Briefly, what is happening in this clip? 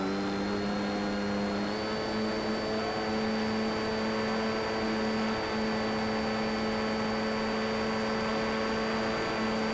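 Brushless electric motor and propeller of an FPV model plane humming steadily, heard through the onboard video transmitter's audio.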